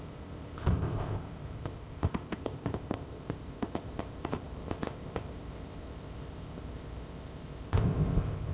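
Aerial firework shells bursting: a loud boom about half a second in, then a quick string of sharp pops over the next few seconds, and another loud boom near the end with a rumbling echo.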